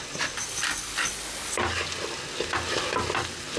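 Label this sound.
stirring pan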